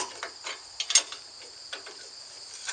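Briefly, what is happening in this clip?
Socket ratchet wrench clicking in short, irregular runs as the trailer ball coupler's hitch bolts are tightened. A steady high drone of insects runs underneath.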